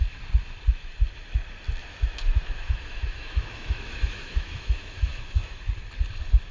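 Muffled low thumps, about three to four a second, from the angler's body and the cranking of a spinning reel knocking against a chest-mounted camera, over a steady hiss of surf wash. The sound cuts out completely near the end.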